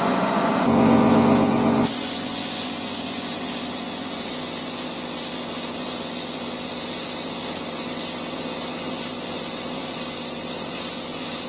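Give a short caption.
Parkside PPSK 40 A1 plasma cutter with built-in compressor cutting steel plate.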